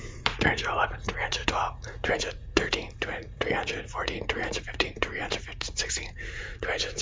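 A man whispering, counting out numbers one after another.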